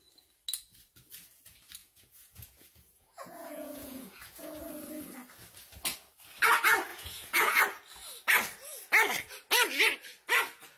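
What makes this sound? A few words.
dog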